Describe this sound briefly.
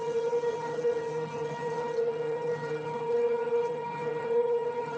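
Sentry 3V8-H outdoor warning sirens with all-8-port rotors sounding a steady alert tone, several heard together from about a third of a mile away. The single pitch holds steady while the loudness swells and fades slowly.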